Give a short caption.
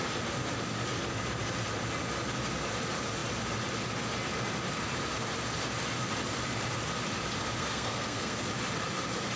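Mustard oil mill machinery running: a steady, loud mechanical din with a constant whine held throughout.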